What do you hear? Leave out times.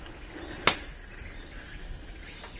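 Chicken yakitori skewers sizzling steadily on a grill, freshly basted with tare sauce.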